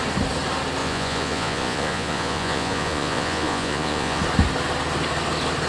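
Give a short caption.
Steady background noise with a low hum, broken by a few dull thumps.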